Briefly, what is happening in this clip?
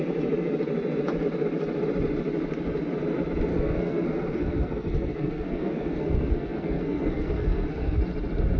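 Garden-scale model log train rolling past on its elevated track: a steady rumble of the cars' wheels running on the rails.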